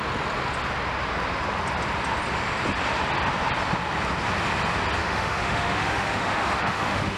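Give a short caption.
A 1995 Ford F350's 7.3-litre V8 turbo diesel running steadily.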